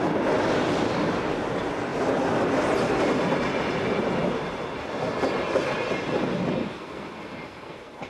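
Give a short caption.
VR red-and-white electric commuter train passing close on a curve, its wheels clattering over the rails.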